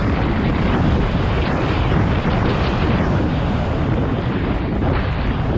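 Loud, steady wind buffeting on a helmet-mounted microphone, caused by riding an electric scooter at speed.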